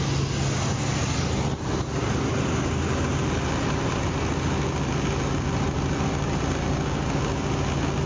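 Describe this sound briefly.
Helicopter in flight heard from inside the cabin: a steady drone of engine and rotor with a strong low hum.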